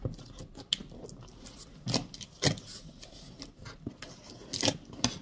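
Scissors cutting open a cardboard parcel: a string of short, irregular snips and scrapes, the sharpest near the end.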